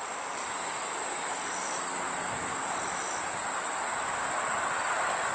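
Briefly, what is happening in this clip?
Steady high drone of insects with repeated chirps, over the rumble of a Loram ballast-washing machine coming along the rails.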